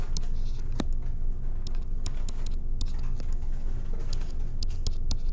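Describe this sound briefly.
Stylus tapping and scratching on a tablet screen as a chemical structure is hand-drawn: a string of sharp irregular ticks with light scraping between them, over a steady low hum.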